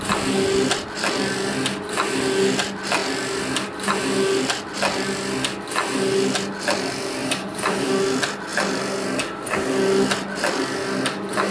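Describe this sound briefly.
Computerized flat knitting machine running, its carriage travelling along the needle bed with a steady mechanical hum.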